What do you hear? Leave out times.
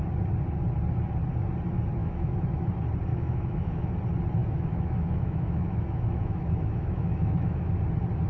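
Inside a car at motorway speed: a steady low rumble of road and engine noise.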